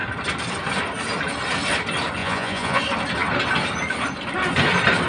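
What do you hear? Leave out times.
Hydraulic excavators and dump trucks working: steady diesel engine rumble with sharp metal-and-rock knocks.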